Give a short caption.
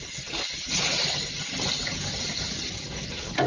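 Sliced bitter melon sizzling steadily in a stainless steel pan.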